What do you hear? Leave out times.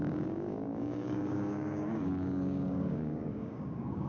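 Several supermoto motorcycles racing on a tarmac track. Their engines overlap and rise and fall in pitch over and over as the bikes accelerate and back off.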